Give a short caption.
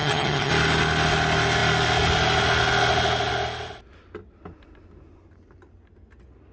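Corded electric jigsaw running steadily as its blade cuts through a plywood sheet.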